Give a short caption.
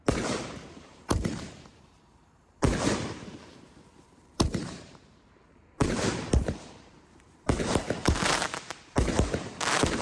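Consumer fireworks going off in a ground display: sharp bangs and crackles.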